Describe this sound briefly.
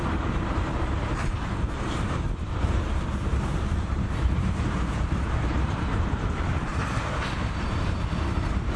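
A long freight train of loaded ethanol tank cars rolling past close by: a steady, continuous rumble and rattle of wheels on rail.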